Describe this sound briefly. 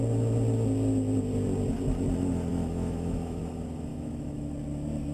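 Porsche Carrera GT's V10 heard right at the tailpipe.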